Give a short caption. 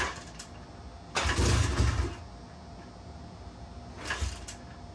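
Honda XL175's four-stroke single-cylinder engine being kick-started on its first start-up after a top-end rebuild: five short bursts as it is kicked over.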